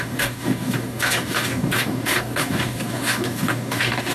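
A deck of tarot cards being shuffled by hand: faint, irregular soft clicks and slaps of the cards, several a second.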